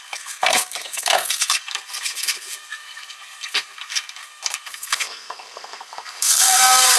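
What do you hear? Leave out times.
Cordless drill boring through the bus's sheet-metal interior panel in four short bursts, its motor whine bending in pitch as the bit bites. Scattered clicks of handling come before the bursts, and a longer stretch of scraping and clicking follows as the bracket is fitted.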